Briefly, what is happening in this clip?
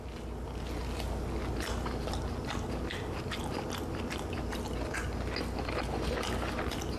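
A person biting into and chewing a piece of pepperoni pizza crust close to the microphone: many small, irregular mouth clicks.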